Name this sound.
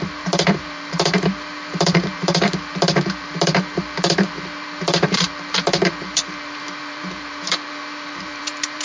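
tapping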